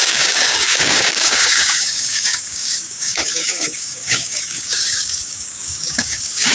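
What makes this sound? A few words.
handling noise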